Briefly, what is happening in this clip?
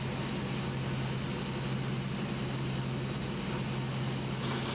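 A push boat's diesel engine running steadily under way, a constant low drone with an even hiss above it.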